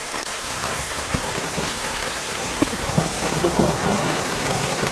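Heavy rain falling steadily, with scattered sharp ticks of drops striking close by. A roll of thunder swells up in the low end about three and a half seconds in.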